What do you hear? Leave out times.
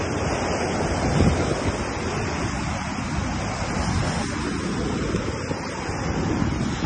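Sea surf washing onto a sandy beach, with wind buffeting the microphone.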